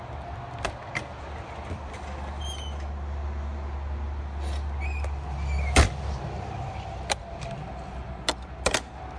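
Sharp metallic clicks and clanks from the latch and door of an aluminum horse trailer's stall door as it is worked and swung open, the loudest about five and a half seconds in. A low rumble swells and fades under them.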